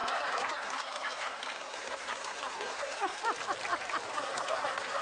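Studio audience laughing and applauding, loudest at the start and easing off slightly.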